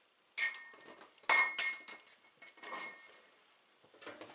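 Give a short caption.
Cordless drill-driver running in short runs, driving screws into a washing machine's frame.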